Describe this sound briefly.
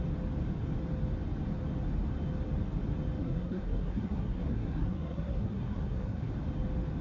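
Steady airliner cabin noise: an even, deep rush of engine and airflow sound, with a constant mid-pitched hum running through it.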